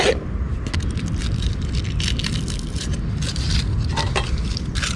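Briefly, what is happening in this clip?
Wind rumbling on the microphone.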